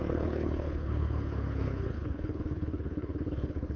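KTM RC 200's single-cylinder engine heard from the saddle as the bike slows. Its steady note falls in pitch, and about one and a half seconds in it turns to a rapid low pulsing as the revs drop away. The rider says the freshly serviced engine is still misfiring slightly.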